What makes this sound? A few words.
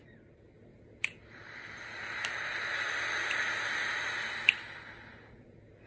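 breathing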